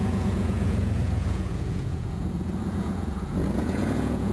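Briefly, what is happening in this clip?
1993 Chevrolet Silverado's 305 cubic-inch V8 running loudly, its engine speed rising and falling again and again as the truck is driven.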